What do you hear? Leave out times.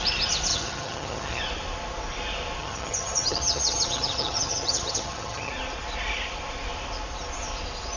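Grey-backed shrike calling: a run of short, scratchy notes and quick high trills.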